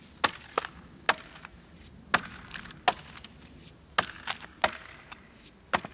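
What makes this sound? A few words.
axe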